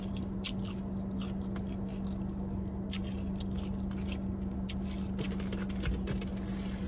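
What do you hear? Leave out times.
Close-up chewing of breaded fried chicken bites (Buffalo Blasts), with a few sharp clicks scattered through. A steady low hum runs underneath.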